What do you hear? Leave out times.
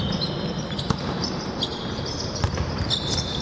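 Indoor basketball game: a basketball bouncing on the hardwood court, many short high sneaker squeaks, and players' voices, all echoing in a large hall.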